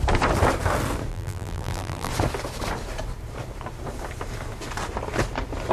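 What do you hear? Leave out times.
Sheets of paper being handled and leafed through, with rustles and crackles coming and going.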